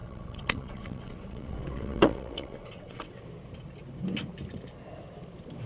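Steady low rumble of river water and wind around a boat, with a few sharp knocks and clicks from handling gear and fish aboard; the loudest, a knock with a low thump, comes about two seconds in.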